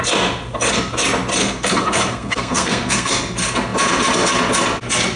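Ratchet wrench clicking in a quick, uneven run of metallic clicks, about three a second, as nuts on the compressor motor are turned.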